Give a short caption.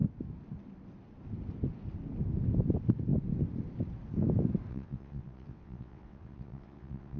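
Wind buffeting the microphone.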